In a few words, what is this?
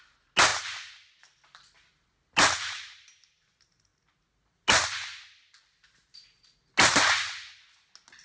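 gunshot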